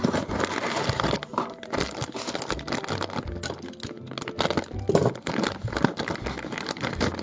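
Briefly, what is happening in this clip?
Plastic wrapper packets crinkling and rustling as they are handled, with tearing, as a small cardboard candy box is opened and emptied. An irregular, continuous run of crackles with small sharp clicks.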